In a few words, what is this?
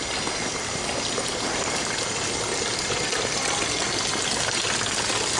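water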